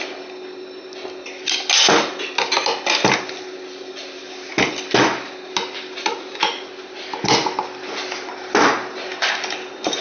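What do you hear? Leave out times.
Small metal parts and hand tools of an Autolite 2100 carburetor being reassembled, clinking and clicking: about a dozen sharp, irregular clinks, over a faint steady hum.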